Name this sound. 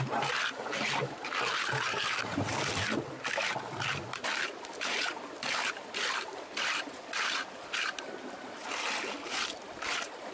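stream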